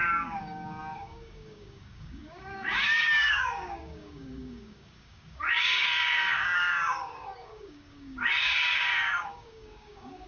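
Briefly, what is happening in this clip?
Cats in a standoff, caterwauling.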